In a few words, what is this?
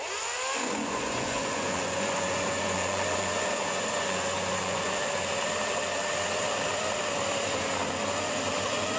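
chainsaw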